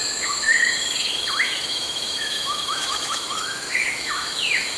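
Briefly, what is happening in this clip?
Tropical forest ambience: insects shrill in steady high-pitched tones, one of them pulsing.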